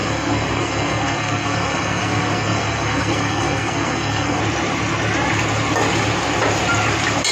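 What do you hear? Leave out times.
Onion, tomato and green chilli pieces sizzling with a steady hiss in hot soybean oil in a stainless steel handi, being sautéed on medium flame.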